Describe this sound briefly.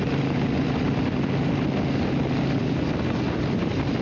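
Harley-Davidson Iron 883 Sportster's 883 cc V-twin through a Vance & Hines exhaust, running steadily at a road speed of just over 50 mph, with wind rushing over the microphone.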